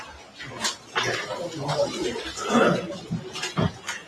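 Scattered clicks and knocks of people handling papers and moving about a room, with faint murmured voices, loudest about three seconds in.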